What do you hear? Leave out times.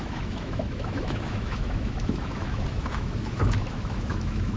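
Wind rumbling on the microphone over water lapping against a boat hull.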